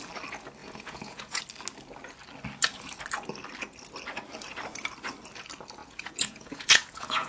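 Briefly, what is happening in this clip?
Close-miked eating sounds: black-bean sauce instant noodles slurped in several long, wet slurps.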